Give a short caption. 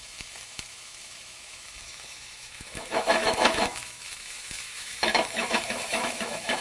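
Sliced onions and mustard seeds sizzling quietly in a hot stainless-steel skillet.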